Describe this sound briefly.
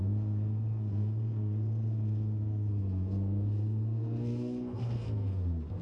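Car engine driven hard through a run of bends, its revs rising and falling over and over.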